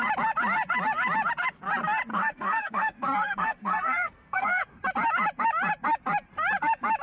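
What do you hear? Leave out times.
A large flock of snow geese calling overhead.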